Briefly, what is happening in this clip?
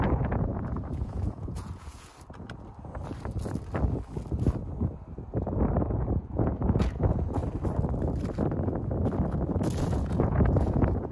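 Wind buffeting the microphone in gusts.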